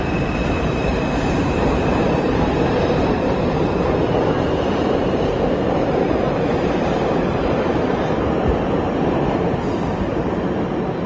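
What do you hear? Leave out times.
New York City subway train pulling out of the station and accelerating along the platform, with a steady heavy rumble of wheels on rails and a faint motor whine that rises in pitch.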